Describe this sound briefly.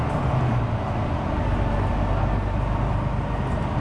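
Volvo B9TL double-decker bus with its Volvo D9B diesel and ZF EcoLife automatic gearbox running at speed, heard from on board: a steady engine and drivetrain hum over tyre and road noise.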